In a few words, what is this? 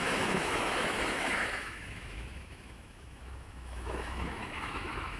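waves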